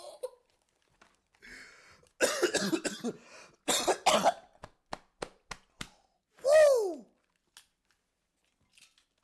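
A man laughing hard and coughing, then a quick run of about five sharp hits. About six and a half seconds in comes one loud vocal cry that slides down in pitch.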